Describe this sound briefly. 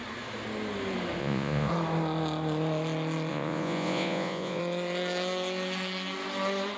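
Race car engines driven hard up a hillclimb course. First an Opel Kadett C runs at high revs and pulls away, changing gear several times.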